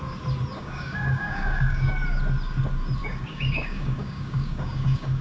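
A flock of sparrows chirping over and over in short, high notes while feeding on the ground, with chickens clucking among them.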